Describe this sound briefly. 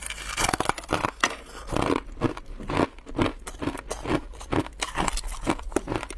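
A person biting and chewing a thin slab of frost-covered hard ice: a dense run of sharp crunches and cracks, coming in louder clusters with quieter chewing crackle between.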